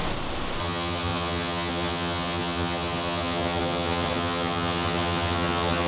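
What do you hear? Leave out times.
Processing-plant machinery running: a loud, steady rush of noise from a sunflower seed separator's vibrating air deck and fans as seeds flow across it, with a faint steady hum underneath.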